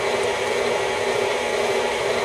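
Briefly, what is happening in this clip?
KitchenAid stand mixer running steadily.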